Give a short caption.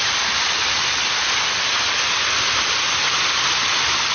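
Fountain water falling in many bell-shaped sheets from an overhead frame and splashing onto a shallow paved pool.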